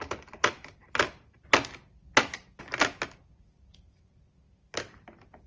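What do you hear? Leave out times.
Plastic Zebra Mildliner markers being set down one after another into a clear plastic tray.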